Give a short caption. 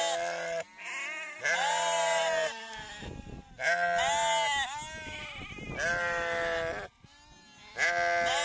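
Several sheep bleating loudly, about six long calls one after another with short gaps between, some overlapping, each call arching up and down in pitch.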